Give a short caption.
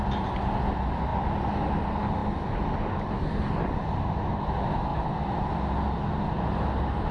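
City street traffic heard from a moving bicycle: a steady mix of car, truck and bus engines and tyre noise, with a heavy low rumble throughout.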